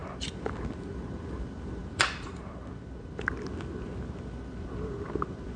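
Scissors snipping beading thread: a handful of small snips and clicks, the sharpest about two seconds in.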